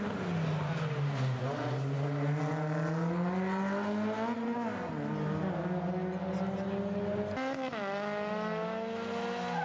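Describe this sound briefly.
Renault Clio rally car's engine revving hard.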